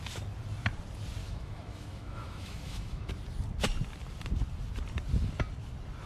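A few sharp knocks, about four, scattered over a steady low rumble.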